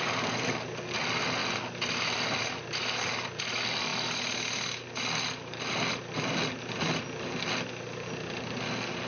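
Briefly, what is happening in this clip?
Wood lathe running with a steady motor hum while a flat turning tool cuts a recess into the face of a spinning wooden block, the cutting scrape coming and going in many short strokes.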